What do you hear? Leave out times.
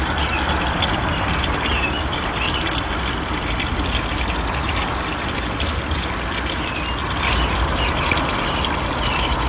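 Water steadily trickling and splashing into a koi pond from an inflow at the surface.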